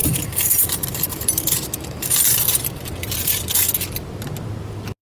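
A bunch of metal keys on a ring jangling and clinking in a hand at a door lock, in three bursts of clinks, cutting off abruptly near the end.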